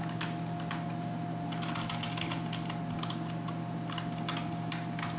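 Computer keyboard keystrokes: scattered clicks, with quick runs of them about halfway through and again near the end. A steady low electrical hum and a faint steady tone run underneath.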